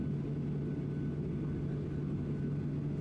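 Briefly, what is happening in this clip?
Boeing 737-800's CFM56-7B turbofan engines running at low taxi thrust, heard from inside the cabin over the wing: a steady low hum with a faint higher whine, unchanging throughout.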